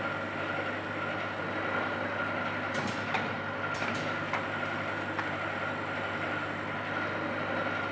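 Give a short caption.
Fully automatic tapping machine with indexing table and vibrating linear feeder running: a steady electric hum and whine.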